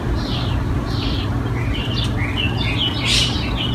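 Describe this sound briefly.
Birds chirping in a string of short calls over a steady low background hum.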